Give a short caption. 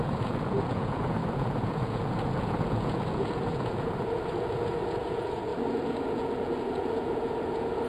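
Steady vehicle rumble.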